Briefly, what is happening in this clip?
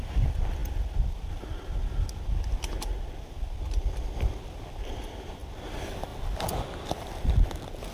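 Handling and rustling noises: scattered clicks and soft rustles.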